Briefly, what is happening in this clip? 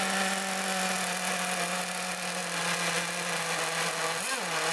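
Dynamite .15 nitro marine engine of a 1:12 RC hydroplane running.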